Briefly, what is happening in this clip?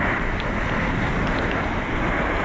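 Wind buffeting the microphone of an action camera sliding down a ski slope, with the rough hiss and rumble of sliding over packed snow and scattered sharp ticks.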